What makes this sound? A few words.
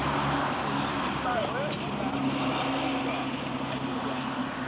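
engine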